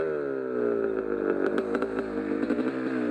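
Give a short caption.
Kawasaki KX250 single-cylinder two-stroke dirt bike engine under way, its pitch rising and falling as the throttle opens and closes.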